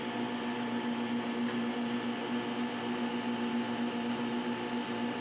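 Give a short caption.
A steady electrical or machine hum with a constant hiss, holding several fixed tones with the strongest low down. It runs unchanged throughout.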